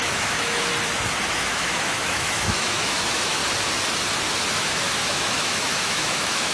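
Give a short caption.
River rapids: a steady rush of white water pouring over and between boulders.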